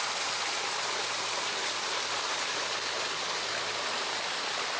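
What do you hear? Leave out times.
Small garden stream running down a cascade of stacked stones, a steady splashing and trickling of water.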